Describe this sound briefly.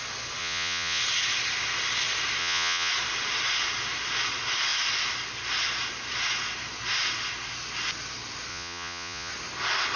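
PS-267 airbrush hissing as it sprays a coverage coat of gray paint.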